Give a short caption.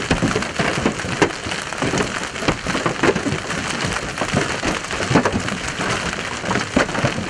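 Large hail, golf-ball to tennis-ball size, falling hard: a steady hiss studded with many sharp knocks of hailstones striking the pavement and vehicles.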